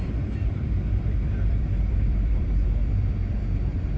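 Cabin noise inside a Boeing 737-800 on final approach with the landing gear down: a steady, loud, low rumble of airflow and the CFM56-7B engines.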